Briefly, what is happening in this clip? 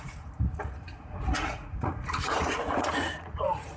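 Irregular splashing and knocking as skipjack tuna are handled and dropped into a water-filled styrofoam fish box, with a few sharp knocks in between.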